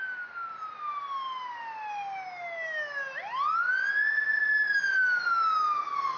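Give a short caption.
Emergency vehicle siren sounding in slow wail, long rising and falling sweeps.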